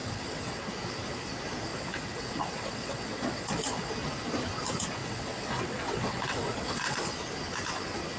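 A few sparse clicks of a computer keyboard being typed on, some in quick pairs, starting a little past halfway, over near silence.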